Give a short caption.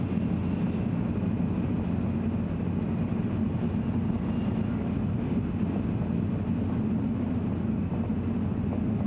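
Steady low rumble of an N700-series Shinkansen at speed, heard inside the passenger cabin as the train runs through a tunnel.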